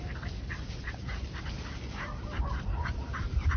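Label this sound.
dog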